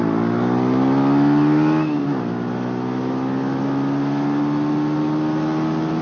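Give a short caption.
Yamaha M-Slaz 150cc single-cylinder motorcycle engine accelerating through the gears.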